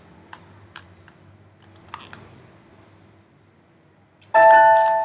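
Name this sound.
computer keyboard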